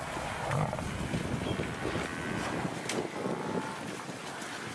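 Cape buffalo making low, rough grunting sounds at close range.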